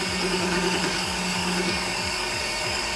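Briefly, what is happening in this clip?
Emco Maximat V10 metal lathe running at 630 RPM while the tool takes a 22-thousandths cut on a 2-inch bar held in a follow rest.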